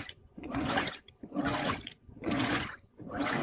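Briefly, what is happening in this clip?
Electrolux 16 kg top-load washer agitating two blankets in soapy water at medium water level.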